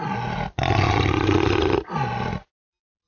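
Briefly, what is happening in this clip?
Jaguar roaring and grunting.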